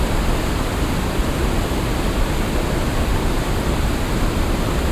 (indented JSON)
{
  "title": "stolzembourg, bridge and small waterfall",
  "date": "2011-08-04 19:00:00",
  "description": "On a bridge that crosses the border river Our. The bridge also functions as a dam and their is a small waterfall on the other side. The sound of the hissing, falling water.\nStolzembourg, Brücke und kleiner Wasserfall\nAuf einer Brücke, die den Grenzfluss Our überquert. Die Brücke funktioniert auch als Damm. Auf der anderen Seite ist ein kleiner Wasserfall. Das Geräusch von rauschendem und fallendem Wasser.\nStolzembourg, pont et petite chute d'eau\nSur un pont qui enjambe la rivière frontalière Our. Le pont fait aussi office de barrage et une petite chute d’eau s’est formée de l’autre côté. Le bruit de l’eau qui chante en tombant.\nProject - Klangraum Our - topographic field recordings, sound objects and social ambiences",
  "latitude": "49.96",
  "longitude": "6.17",
  "altitude": "227",
  "timezone": "Europe/Luxembourg"
}